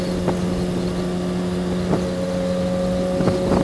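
Kawasaki ZX-6R 636 sport bike's inline-four engine cruising at highway speed, a steady even engine note that holds one pitch, with wind noise underneath.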